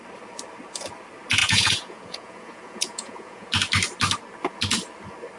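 Computer keyboard keys tapped in short bursts: a quick cluster of keystrokes about one and a half seconds in, then a run of several more near the end.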